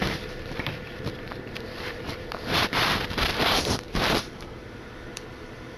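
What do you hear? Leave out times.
Plastic DVD case being handled and opened: scattered light clicks and rubbing.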